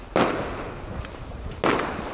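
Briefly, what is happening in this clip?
Fireworks going off.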